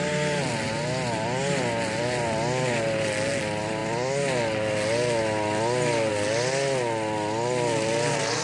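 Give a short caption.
Small gasoline engine running.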